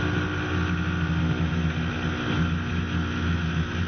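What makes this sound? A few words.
motorcycle engine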